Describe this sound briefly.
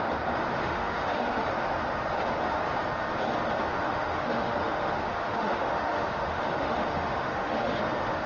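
Kintetsu 1810 series electric train running at speed, heard from inside the passenger car: a steady rumble of wheels and running gear.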